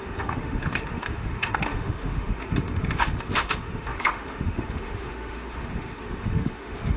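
Hands handling webcam packaging: a plastic box tray clicks and a soft wrapping rustles as the camera is pulled out, with the clicks mostly in the first half. A steady low hum runs underneath.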